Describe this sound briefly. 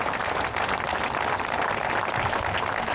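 Audience applauding, many hands clapping together.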